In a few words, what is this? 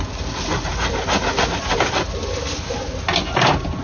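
carbon brush cutting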